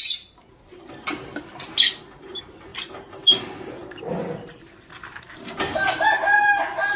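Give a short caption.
Lovebirds calling.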